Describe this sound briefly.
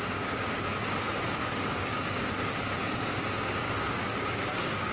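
Finisher draw frame and the spinning-mill machinery around it running.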